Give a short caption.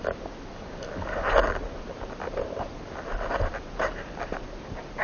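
Underwater sound through the housing of a camera mounted on a speargun: scattered clicks and scratchy scraping noises.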